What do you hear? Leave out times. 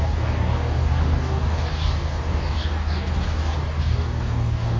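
A low, steady engine hum that slowly fades.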